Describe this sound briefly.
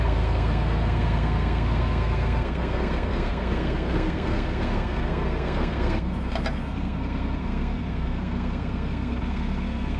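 Farm tractor engine running just after being started, a steady loud rumble.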